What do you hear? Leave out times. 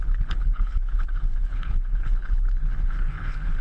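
Downhill mountain bike descending a rough, rocky trail: steady wind rumble buffeting the camera's microphone, with frequent clicks and clatter from the bike rattling over stones.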